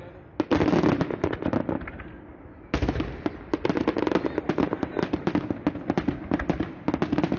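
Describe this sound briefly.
Fireworks display.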